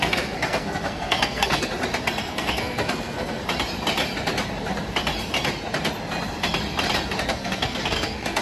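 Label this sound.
freight train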